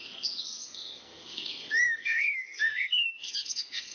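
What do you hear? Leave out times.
Birdsong: several birds chirping and calling over a soft hiss.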